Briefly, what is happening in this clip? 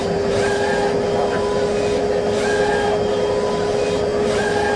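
Large-format roll plotter running as it prints a drawing.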